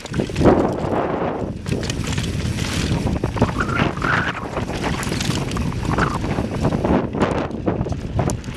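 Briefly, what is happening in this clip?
Wind buffeting the microphone of a camera mounted on a mountain bike, over the rattle of the bike and its knobby tyres rolling across slickrock and rocky dirt, with frequent sharp knocks as it hits rock edges.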